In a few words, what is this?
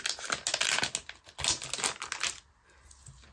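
coins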